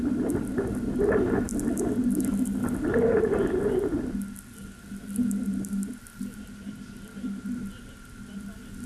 Latvia, Naujene, watchrower's grounding cable
contact microphones on watchtower's grounding cable...some hum, some wind and radio (again)
13 October 2012, 15:10